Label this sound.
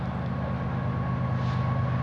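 diesel locomotive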